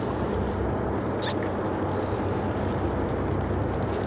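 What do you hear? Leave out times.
Sportfishing boat's engine running steadily under wind buffeting the microphone and water sloshing against the hull.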